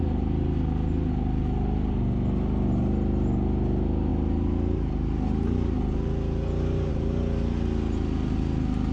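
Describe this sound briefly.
Side-by-side UTV engine running under way on a trail.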